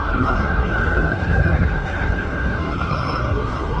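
Emergency vehicle siren on its long wail: one tone that climbs, holds high, then slowly falls away over the last second or two, over steady low traffic rumble.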